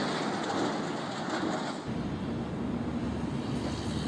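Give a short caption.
A Kenworth road train with a Caterpillar diesel drives close past.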